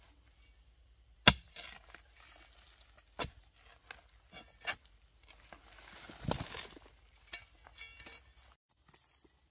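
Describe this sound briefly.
Hand tools working.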